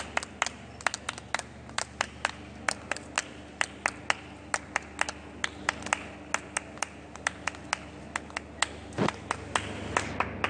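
Hand clapping in a quick, uneven rhythm, about four sharp claps a second, over a steady low hum.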